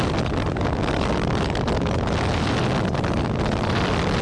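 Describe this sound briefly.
Wind rushing steadily over the microphone of a camera mounted on a BMW R1200GS motorcycle at road speed, with the low drone of the bike underneath.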